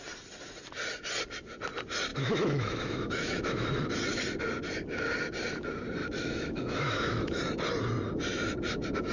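A man shivering from the cold: shaky, gasping breaths, strongest about two and six and a half seconds in, over a steady wind, with scattered sharp clicks.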